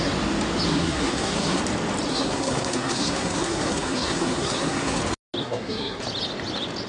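Outdoor ambience: a steady rush of background noise with small birds chirping over it, the chirps coming faster near the end. The sound drops out for a moment about five and a half seconds in.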